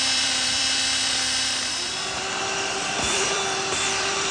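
Cordless drill spinning an eraser wheel against car paint to strip old adhesive residue: a steady motor whine that steps up in pitch about two seconds in.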